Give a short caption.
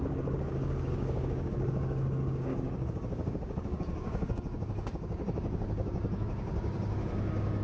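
Small helicopter's engine and rotor running on the helipad after landing, heard from inside the cabin.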